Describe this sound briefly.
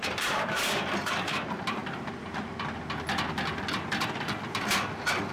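Hitachi crawler excavator's diesel engine running steadily.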